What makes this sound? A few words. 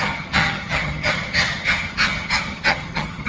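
dog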